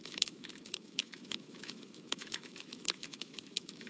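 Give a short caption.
Watercolour brush working on paper: a dense, irregular crackle of small scratchy clicks, over a steady low hum.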